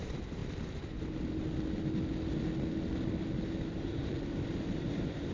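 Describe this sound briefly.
Royal Enfield Himalayan single-cylinder motorcycle cruising at highway speed: steady engine drone under heavy wind rush on the microphone.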